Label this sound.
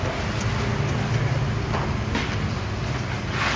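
traffic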